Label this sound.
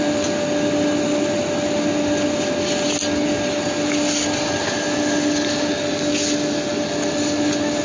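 hum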